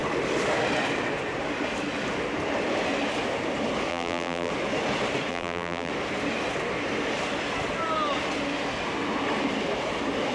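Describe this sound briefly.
Ernakulam–Patna Superfast Express passenger coaches rushing past at speed: a loud, steady rumble and clatter of wheels on the rails.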